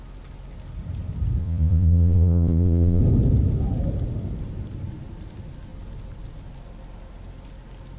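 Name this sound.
thunderstorm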